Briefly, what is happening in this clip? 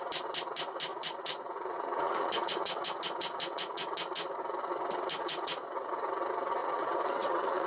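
Hand hammer striking a red-hot 5160 steel blade on an anvil.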